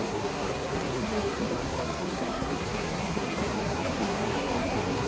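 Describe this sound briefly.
Six-colour flexographic printing press running, a steady mechanical noise that keeps an even pace throughout.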